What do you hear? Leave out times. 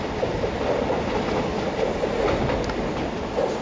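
Southern Class 377 Electrostar electric multiple unit running along the track: a steady loud rumble of wheels on rail with occasional sharp clicks.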